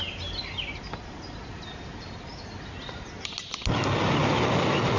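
Birds chirping quietly, then a few sharp clicks of the Soto Windmaster's piezo igniter about three and a half seconds in. The gas burner lights and runs with a steady hiss of burning gas, turned to a low flame.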